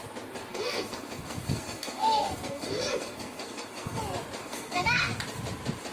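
Young children's voices chattering and calling out to each other. About five seconds in comes one louder, high-pitched cry.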